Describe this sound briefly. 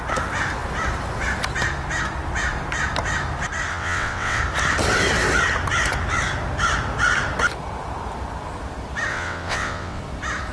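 A group of crows cawing over and over, many harsh calls overlapping, as they mob a great horned owl.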